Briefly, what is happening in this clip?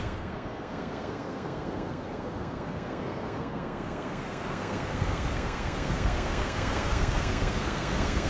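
Ocean surf breaking and washing up a sandy beach, a steady rush of water with some wind buffeting the microphone.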